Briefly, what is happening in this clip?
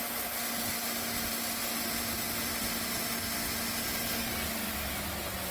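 2006 GM/Chevrolet 6.0L Vortec V8 truck engine running.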